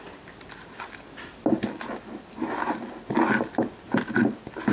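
Sticky homemade glue slime being squished and pulled by hand in a plastic bowl: a few short wet clicks and slaps, clustered about three and a half seconds in. The slime is still sticky, not yet fully set by the contact lens solution.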